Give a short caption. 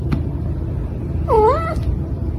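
Cats meowing.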